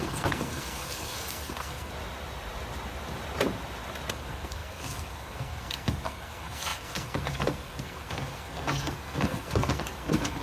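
Seedling heat mat being unrolled and slid across a foam insulation board: rustling and sliding with scattered light clicks and taps, busier in the second half.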